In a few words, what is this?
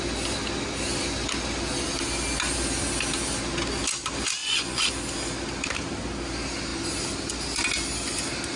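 hand tools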